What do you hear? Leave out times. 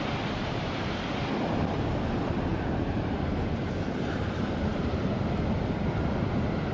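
Ocean surf breaking and washing up a sandy beach: a steady, continuous rush of waves.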